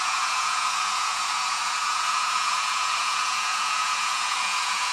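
Hand-held hair dryer running steadily: a rush of air with a constant whine, blowing across wet poured paint to spread it.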